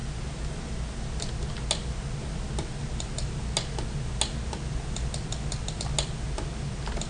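Irregular clicking of a computer keyboard and mouse, single clicks and short quick runs, over a steady low hum.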